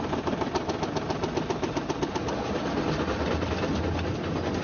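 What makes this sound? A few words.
washing machine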